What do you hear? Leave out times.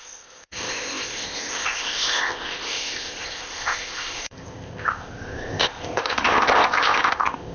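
Balloons bursting under a car tyre in four sharp pops.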